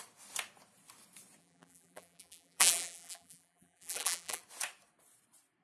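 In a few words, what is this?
airsoft rifle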